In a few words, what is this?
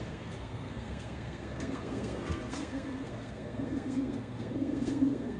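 pigeon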